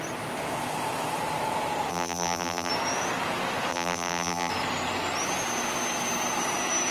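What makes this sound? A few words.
truck engine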